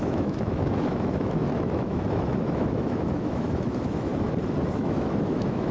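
Loud, steady wind rumble buffeting the microphone, with no engine tone or voice in it.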